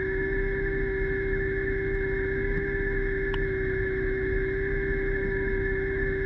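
Diver propulsion vehicle (underwater scooter) motor running at a constant speed underwater: a steady whine with a low rumble beneath it. One faint click comes about halfway through.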